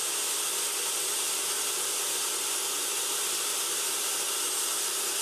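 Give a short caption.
Table-mounted router running steadily at full speed.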